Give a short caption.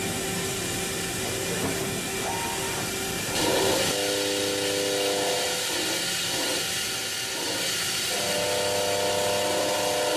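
Mazak Integrex i-100ST CNC mill-turn centre machining metal under coolant: a steady spray hiss with a low, constant hum from the machine.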